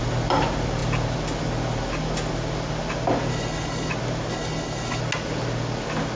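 A clock ticking about once a second over a steady low hum, with three sharper clinks of the saucepan against the glass bowls as the cream sauce is poured; the last clink, near the end, is the loudest.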